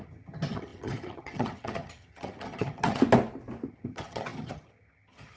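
Irregular clicking, rattling and knocking of hands-on work with plastic parts and wiring on an ATV, in quick clusters that stop about four and a half seconds in.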